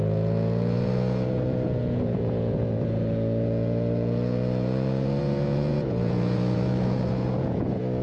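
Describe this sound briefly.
KTM 990 Super Duke's V-twin engine under hard riding: the pitch climbs under acceleration and falls away again and again, with quick drops and rises at gear changes. Wind rushes over the microphone at the fast moments.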